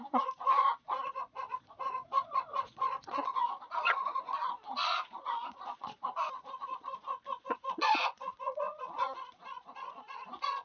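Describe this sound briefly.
Several domestic hens clucking steadily while pecking at a raw corn cob on the ground, their beaks striking in quick irregular taps.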